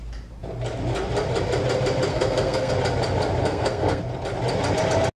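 Domestic electric sewing machine stitching a straight line through thick denim, a steady run of rapid, even needle strokes that starts about a second in. It is sewing understitching through several layers, a load the machine is said to struggle with, and the sound cuts off suddenly near the end.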